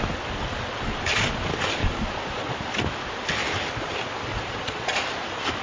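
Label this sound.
shovel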